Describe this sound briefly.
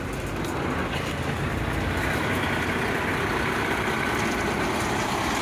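Mitsubishi Fuso Aero King double-decker coach's diesel engine idling.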